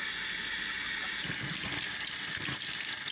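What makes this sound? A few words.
water tap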